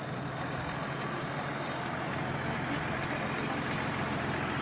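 Engines of modified off-road 4x4 competition vehicles idling with a steady low rumble.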